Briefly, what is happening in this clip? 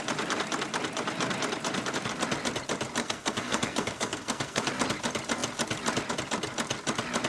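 Small wooden threshing machine, driven by an animal-powered horse gin, running with a fast, even rattling clatter as wheat is threshed through it.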